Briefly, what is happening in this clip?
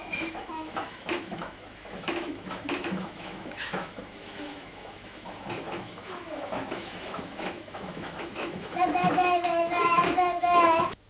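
Children's voices in a small room, indistinct, with scattered knocks and bumps over a steady background hum.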